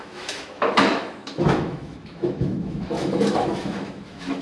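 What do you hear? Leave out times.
Metal clunks, knocks and scrapes inside a steel shipping container as a man clambers over a vintage tractor.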